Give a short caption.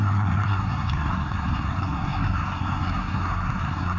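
A car's engine and road noise heard from inside the cabin while driving, a steady drone.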